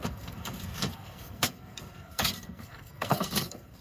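Steel cleavers and knives knocking and clinking together as they are picked out of a crate, a handful of separate sharp knocks. A steady low rumble runs underneath.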